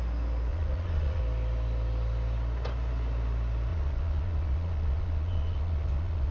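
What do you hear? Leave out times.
Excavator's diesel engine running steadily under load.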